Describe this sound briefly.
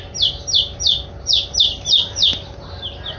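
Newly hatched chicks peeping: rapid, high-pitched cheeps in flurries.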